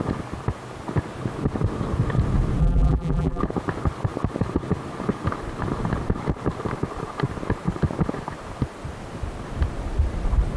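Hardtail mountain bike rattling and knocking as it rides fast over rough dirt trail, with many irregular sharp knocks from bumps over a low rumble. The knocks thin out for a few seconds past the middle, then a heavier low rumble builds near the end as the tyres reach loose gravel.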